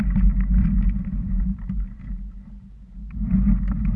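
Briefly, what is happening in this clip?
Small plastic boat under way, with a low rumble of water and wind noise on a camera fixed to its hull. The rumble swells and eases in three stretches and has a few sharp knocks in it.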